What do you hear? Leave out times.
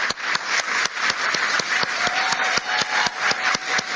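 Audience applauding.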